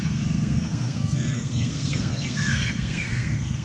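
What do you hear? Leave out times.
Outdoor ambience of assorted birds calling and chirping in short scattered calls, over a steady low rumble.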